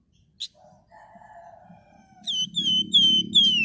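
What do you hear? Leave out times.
Caged flamboyan songbird singing in bouts.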